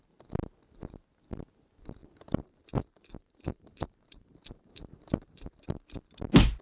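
Quick footsteps running over grass, picked up as a fast series of thuds and rustling knocks on a body-worn camera, with one heavier thump about six and a half seconds in as the runner reaches the boy on the ground.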